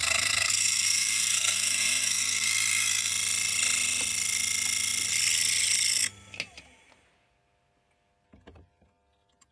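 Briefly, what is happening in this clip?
Light handling clicks.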